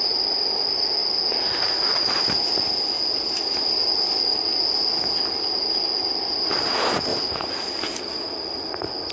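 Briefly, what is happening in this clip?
Night insects singing in one unbroken, steady high-pitched trill. A few faint clicks and rustles come over it.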